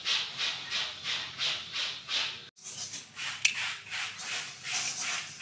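Rhythmic scraping, about two and a half strokes a second, broken briefly about two and a half seconds in, followed by similar strokes and a sharp click.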